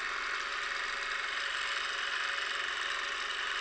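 Longarm quilting machine running steadily as it stitches free-motion curves, an even mechanical hum that doesn't change.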